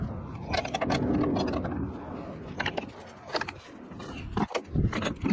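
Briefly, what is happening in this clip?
Hand tools clinking and knocking against metal under the hood of a Ford F-250 Super Duty, in many short, irregular clicks, as a socket and wrench are handled around the brake line fittings of a newly installed brake master cylinder.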